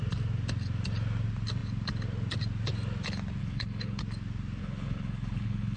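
A small hatchet chopping into loose soil, about ten quick strikes two or three a second, stopping about four seconds in. A steady low hum runs underneath.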